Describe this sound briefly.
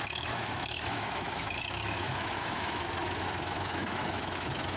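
Diesel tractor engines running steadily at work, a low continuous drone.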